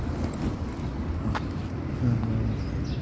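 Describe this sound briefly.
Steady low outdoor rumble.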